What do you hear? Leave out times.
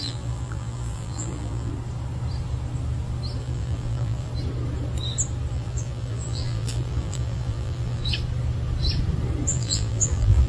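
Outdoor ambience: a steady low rumble with scattered faint bird chirps and occasional small clicks and rustles.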